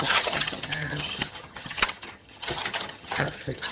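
Paper wrapping and a cardboard insert crinkling and rustling as a wig is drawn out of its packaging: a run of crackles, loudest in the first second, with more rustles after it.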